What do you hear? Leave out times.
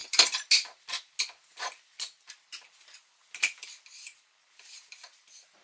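Knives and kitchen scissors being slotted into a wooden knife block: a quick run of sharp metallic clinks and wooden knocks.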